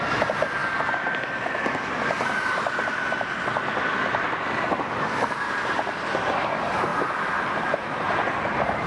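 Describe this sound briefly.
Interstate highway traffic heard from on the overpass: a steady rush of tyres with rapid clacking as vehicles cross the deck, and a high whine that drifts slightly in pitch.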